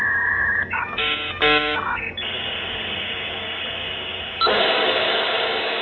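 Dial-up modem handshake: a steady high tone, a quick run of warbling beeps, then hissing line noise that jumps louder about four and a half seconds in and fades out near the end.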